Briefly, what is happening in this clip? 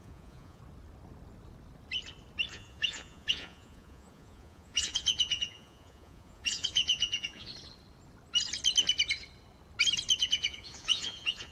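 Bald eagle calling close to the microphone.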